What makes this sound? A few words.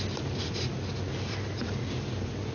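rubber bands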